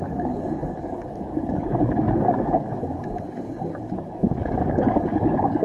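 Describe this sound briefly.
Scuba diver breathing through a regulator underwater.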